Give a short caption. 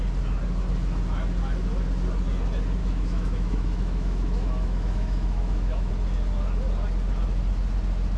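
Background chatter of people mingled with a steady low hum, with no close speech.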